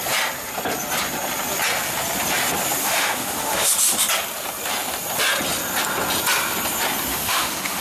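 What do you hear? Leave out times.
A train running on rails.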